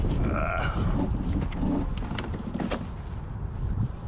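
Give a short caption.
Wind buffeting the microphone in a steady low rumble, with a few brief knocks over it.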